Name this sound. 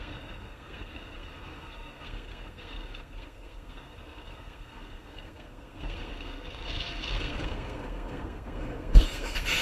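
quad engine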